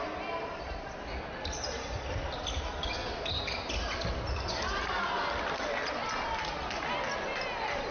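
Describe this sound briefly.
Cloth dodgeballs thudding on a wooden sports-hall floor and off players during rally play, with players shouting and calling in a large echoing hall.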